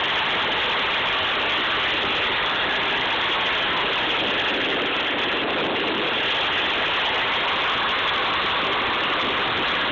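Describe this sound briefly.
SKOT (OT-64) wheeled armoured personnel carrier's Tatra V8 diesel running steadily under way, terribly loud, heard from the outside of the hull.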